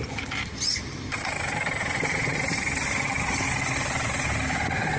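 Electric Traxxas Slash 4x4 RC truck on oversized monster truck tires driving, its motor and drivetrain making a steady whine with a rattly mechanical chatter. The sound drops away briefly at the start, swells once about a second in, then picks up again at about a second and a half and runs on steadily.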